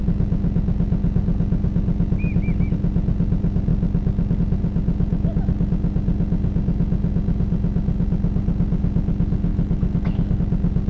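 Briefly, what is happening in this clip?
A steady low-pitched buzzing hum at an unchanging level, with a few faint short high chirps over it.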